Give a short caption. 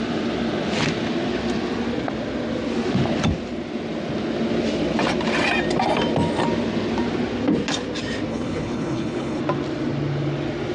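Cooking-utensil handling: a spoon clinking and scraping against a pressure cooker's metal inner pot as rice is stirred and served, with lid and handle clicks.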